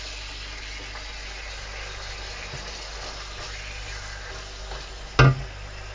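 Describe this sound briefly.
Chicken pieces frying uncovered in a non-stick wok, sizzling steadily, stirred with a plastic slotted spatula.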